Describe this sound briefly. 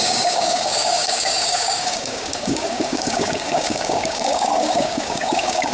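Scuba diver breathing through a regulator underwater.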